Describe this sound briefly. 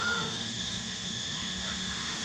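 Steady outdoor insect drone.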